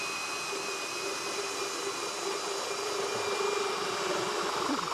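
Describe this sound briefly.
Cordless drill turning an 18.5 mm RUKO ULTIMATECUT twist drill with FlowStep point through a steel tube wall without a pilot hole.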